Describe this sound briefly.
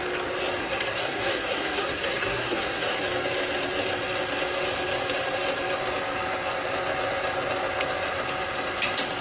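Hardinge toolroom lathe running.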